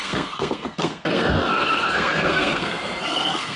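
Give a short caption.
Traxxas Slash 4x4 RC car driving on a sand track: its electric motor and geartrain whine.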